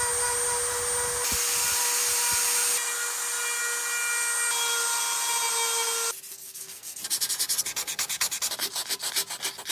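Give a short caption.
Dremel rotary tool with a small carving bit running at a steady high whine as it grinds into black walnut, in several short edited stretches.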